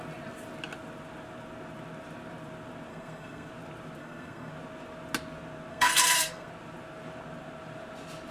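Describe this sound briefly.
Metal ladle stirring a large aluminium stockpot of braising liquid, knocking lightly against the pot.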